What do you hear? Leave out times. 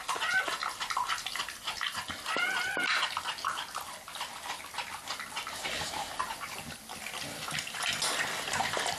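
Mother dog licking her newborn puppy clean: irregular wet licking and slurping.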